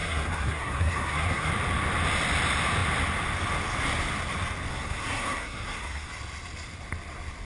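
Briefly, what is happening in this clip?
Hiss and scrape of a rider sliding over packed, tracked snow, with wind rumbling on the helmet-mounted camera's microphone.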